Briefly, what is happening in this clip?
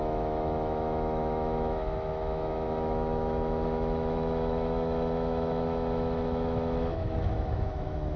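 2022 Yamaha YZF-R125's single-cylinder 125 cc four-stroke engine running through a full Akrapovic exhaust system while riding.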